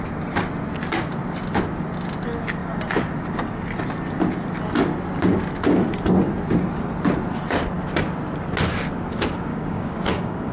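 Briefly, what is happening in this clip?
A cloth being flicked and slapped against a car's body to knock the dust off.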